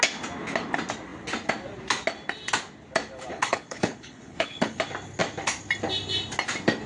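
A butcher's large knife cutting and chopping beef on a wooden chopping block: sharp, irregular knocks of the blade on the wood, about three a second, with brief metallic ringing now and then.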